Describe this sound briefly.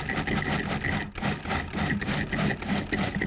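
Food processor motor running in pulses, its blade chopping tomatoes, garlic and olive oil into a chunky marinara.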